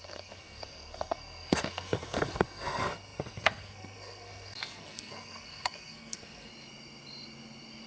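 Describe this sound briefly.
Crickets chirping steadily in the background.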